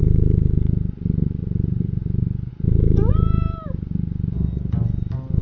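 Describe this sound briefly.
Domestic cat purring loudly, in rhythmic in-and-out breath cycles.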